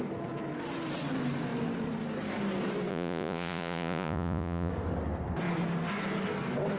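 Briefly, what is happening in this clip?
Racing prototype engines at high revs as cars pass on track, the sound changing abruptly a few times between shots.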